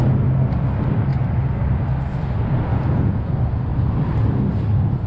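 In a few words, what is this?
engine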